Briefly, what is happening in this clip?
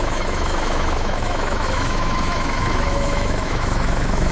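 Helicopter coming in to land and settling onto the pad: loud, steady rotor and turbine noise with a thin high whine.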